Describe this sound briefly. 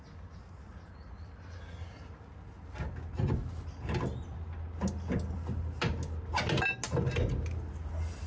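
Irregular metal knocks, clanks and scraping as a caravan's brake drum is worked off the axle hub and the brake shoes and backing plate are handled.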